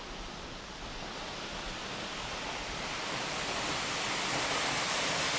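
Waterfall rushing, a steady wash of falling water that grows steadily louder.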